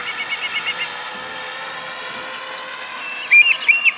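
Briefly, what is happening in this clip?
Birds calling over the flats.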